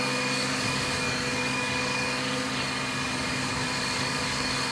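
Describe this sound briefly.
Fire truck's diesel engine running at a steady high idle to drive the aerial ladder's hydraulics while the ladder is raised and extended.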